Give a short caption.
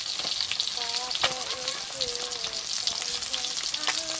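Fish frying in hot oil, a continuous sizzle with many small crackles and pops as it browns. It is near done.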